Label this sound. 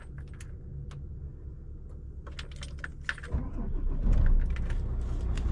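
truck engine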